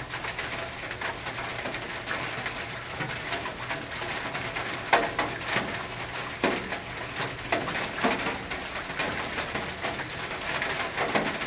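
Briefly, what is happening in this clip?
Rain on a tin roof: a steady patter with many irregular heavier drops striking the metal.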